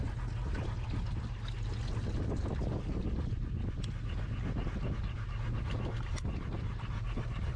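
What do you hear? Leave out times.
Hunting hounds panting in a truck-bed dog box, winded after running and fighting a coyote, over a steady low hum.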